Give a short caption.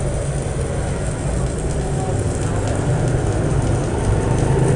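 Stick (MMA) welding arc crackling and sizzling steadily from a Kenmax inverter welder set to 100 A, running a continuous bead on thin box-section steel.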